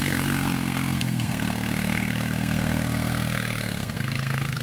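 ATV engine running under load as the quad climbs a steep dirt trail, its pitch shifting a couple of times with the throttle, over a hiss of tyres in dirt and leaves.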